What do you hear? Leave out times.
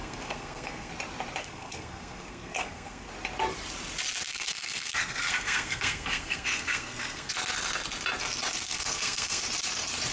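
An egg fries in a small cast-iron skillet.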